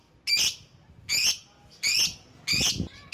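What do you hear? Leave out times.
Lovebird calling.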